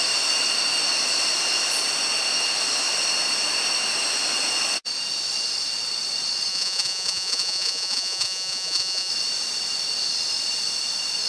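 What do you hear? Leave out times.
Chorus of cicadas and other rainforest insects: a steady, shrill drone made of several high pitches held without a break.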